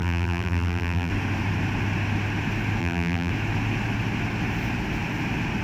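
Steady outdoor noise of wind on the microphone and moving water, with a low hum that fades out about four seconds in.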